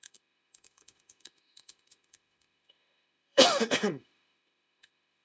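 Light, quick computer-keyboard keystrokes, then a single loud cough a little under three and a half seconds in.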